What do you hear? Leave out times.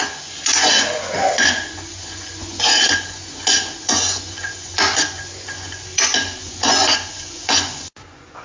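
Kitchen utensil sounds: a metal spoon clinking and scraping irregularly against steel vessels.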